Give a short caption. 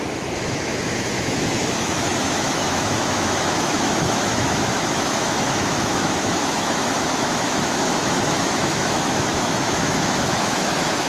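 Steady, even rush of river water spilling through a barrage's sluice gates, mixed with wind on the microphone.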